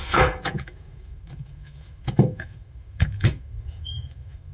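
Kitchen knife cutting down through an onion and knocking on the cutting surface: one sharp knock about a third of a second in, then a few lighter knocks and taps around two and three seconds in.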